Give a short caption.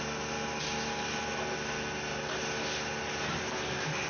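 Steady machine hum of a small office with a computer running.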